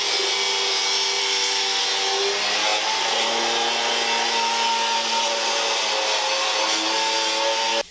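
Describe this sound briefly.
High-speed grinder with a wire brush wheel running against sheet steel, stripping paint.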